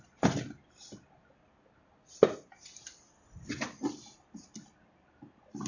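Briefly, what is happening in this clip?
Hands handling a fabric-covered hard carrying case: scattered sharp taps and rubbing against the case.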